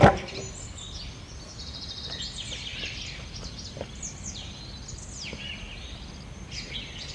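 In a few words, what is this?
wooden post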